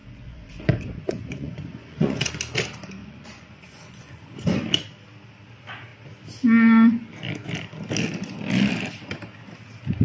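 A person chewing a mouthful of soft food with the mouth closed, with scattered small mouth and handling noises. About six and a half seconds in comes one short hummed voice sound.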